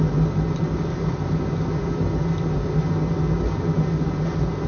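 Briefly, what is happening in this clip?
Steady low mechanical hum, like a fan or small motor running.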